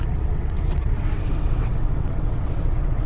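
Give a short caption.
Kenworth T680 semi-truck's diesel engine idling steadily, heard from inside the cab, with a few light clicks of plastic food containers and a fork.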